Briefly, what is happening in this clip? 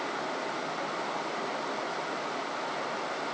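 Steady rush of flowing stream water, even and unchanging throughout.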